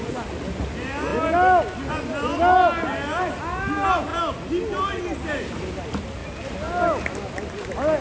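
Overlapping shouts and yells from spectators and coaches at a water polo game, each call rising and falling in pitch, over a steady wash of splashing water from the swimming players.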